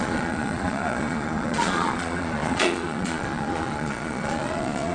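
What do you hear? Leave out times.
Worksite noise during a crane lift of a wrapped platform-door unit: a steady low rumble with a few sharp metallic knocks and clanks.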